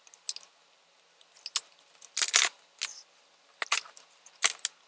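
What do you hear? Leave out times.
Scattered small clicks, taps and scrapes of hand tools and metal parts being handled while reassembling a Bafang BBS02 mid-drive motor.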